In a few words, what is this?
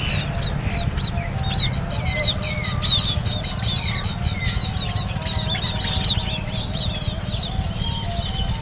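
rooster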